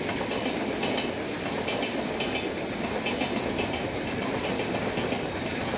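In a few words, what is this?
diesel train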